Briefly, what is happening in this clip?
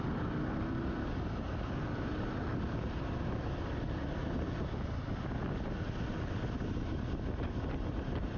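Steady rumble of a vehicle travelling along a road.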